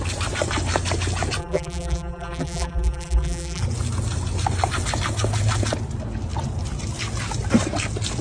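Water jetting from a garden hose spray nozzle and splattering on a dog and concrete, full of small splashes and spatters, with a steady low rumble underneath.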